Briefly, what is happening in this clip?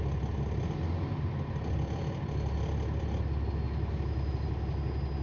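Cummins ISL9 diesel engine of a NABI 40-SFW transit bus, heard from on board, running steadily at low speed.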